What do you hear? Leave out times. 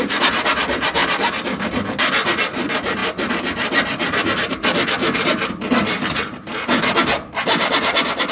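Rasping and rubbing of a tool cleaning up burrs around freshly drilled bolt holes in a tank wall. It is nearly continuous.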